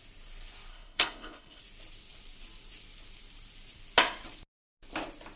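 Steel spoon stirring and pressing boiled potato pieces and spiced vegetables in a kadai over a faint sizzle of frying. It scrapes and clanks sharply against the pan twice, about a second and a half and four seconds in, with more knocks near the end.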